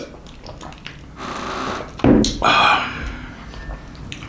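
Tea being drunk from a glass jar: faint gulping and swallowing, then a sudden loud knock about two seconds in.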